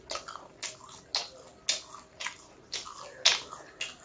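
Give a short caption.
Close-up mouth sounds of a man chewing soft steamed chicken momos.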